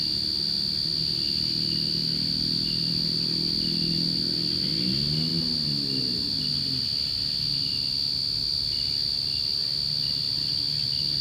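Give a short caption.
Night insects singing: a steady, high-pitched cricket drone with a fainter chirp repeating at a regular beat.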